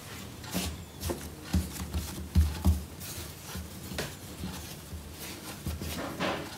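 Hands rolling and pressing soft bread dough on a countertop to shape a bun: faint, scattered soft thumps with light brushing rustles.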